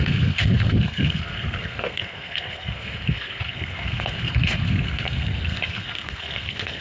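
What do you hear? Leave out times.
Wind buffeting a phone's microphone in uneven gusts, with a steady hiss and scattered light clicks.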